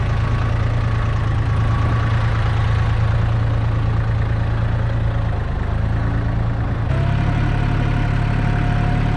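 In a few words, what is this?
tractor engine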